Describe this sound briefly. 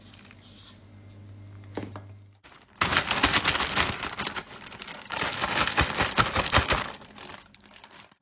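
Coating powder shaken into a zip-top plastic bag of marinated chicken.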